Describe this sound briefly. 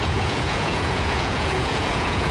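Freight train rolling past: a steady rumble and rattle of wheels on the rails.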